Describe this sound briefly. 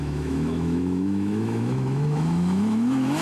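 Ferrari 296 GTB's twin-turbo V6 hybrid engine pulling away under acceleration.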